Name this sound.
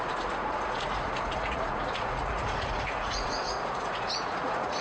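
bird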